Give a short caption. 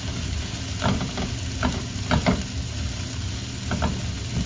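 Rice, bell peppers and freshly added grated carrot sizzling in butter in a pan, stirred with a spatula that taps and scrapes against the pan.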